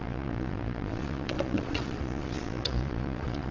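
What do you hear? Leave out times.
Computer keyboard typing: scattered, irregular keystrokes, some louder than others, over a steady background hum.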